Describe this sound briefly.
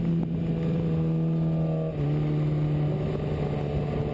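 BMW S1000RR superbike's inline-four engine racing at high revs, heard on board. The pitch climbs and drops through gear changes, holds high and rises slowly for a long stretch at full throttle.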